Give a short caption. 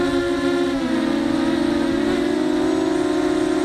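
ZMR racing quadcopter's brushless motors and 5-inch bullnose propellers running in flight.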